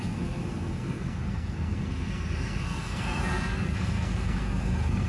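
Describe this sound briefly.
Steady low rumble of vehicle noise, even throughout with no distinct knocks or clicks.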